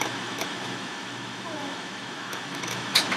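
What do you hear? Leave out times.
Runs of small, rapid clicks from a computer mouse scroll wheel as a file list is scrolled, over a steady hiss and a thin high whine.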